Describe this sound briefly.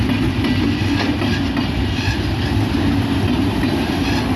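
Passenger coaches of the Nilsagor Express, a Bangladesh Railway intercity train, rolling past close by: a steady wheel-on-rail rumble with a running series of sharp clacks as the wheels cross the rail joints.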